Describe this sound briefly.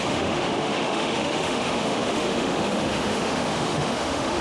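Steady rush of lake water washing against the shore and the boats, with wind buffeting the microphone, an even noise that does not let up.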